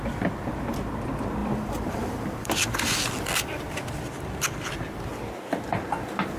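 Grey squirrels scrabbling and scuffling on a windowsill just outside the glass: light scratching and clicks, a rushing scuffle about two and a half seconds in, and several sharp clicks near the end, over a steady low hum.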